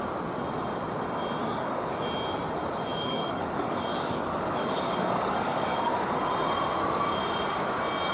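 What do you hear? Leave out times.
Insects chirping in rapid, evenly pulsed trills at several pitches, over a steady low background noise.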